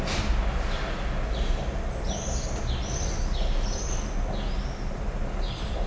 Mladinska, Maribor, Slovenia - typing last textual fragment
rewriting 18 textual fragments, written at Karl Liebknecht Straße 11, Berlin, part of ”Sitting by the window, on a white chair. Karl Liebknecht Straße 11, Berlin”
window, typewriter, cafetera, birds, yard ambiance